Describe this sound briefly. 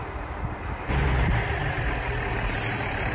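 Diesel railcar moving slowly past on the adjacent track.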